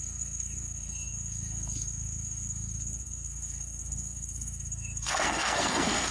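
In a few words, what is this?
water splashing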